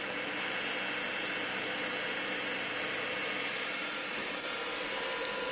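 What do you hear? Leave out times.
Pfaff 3338 industrial bartack sewing machine running, a steady mechanical whir of its motor and stitching mechanism.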